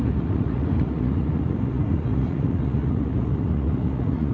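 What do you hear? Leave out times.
Steady low rumble of an Airbus A320 cabin in flight, from a seat over the wing: its two IAE V2500 turbofan engines and the airflow over the fuselage.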